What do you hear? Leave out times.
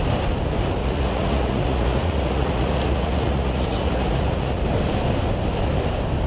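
Steady wind noise on the microphone over the low rumble of a boat underway at sea.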